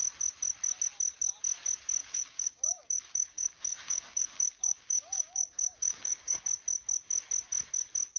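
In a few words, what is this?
cricket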